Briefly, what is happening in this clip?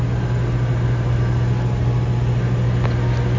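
Steady low hum of running kitchen machinery, with a few faint knife taps on a plastic cutting board while a raw chicken is being cut up.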